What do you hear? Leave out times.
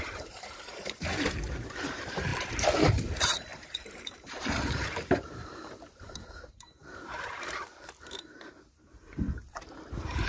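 A spinning reel being cranked on a boat at sea, with irregular scraping and water noise around it and a few sharp clicks.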